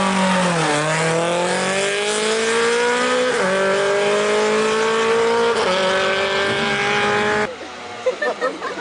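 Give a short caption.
Lada 2101 rally car's four-cylinder engine revving hard under acceleration.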